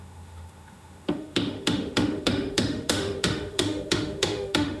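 Copper-headed mallet tapping a steel bolt through the damper's top eyelet bush and chassis mount. About a second in, a steady run of light strikes begins at about three a second, each with a short metallic ring.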